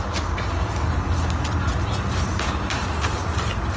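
Tarot cards being handled and shuffled by hand, scattered soft clicks and taps, over the steady low hum of a running fan.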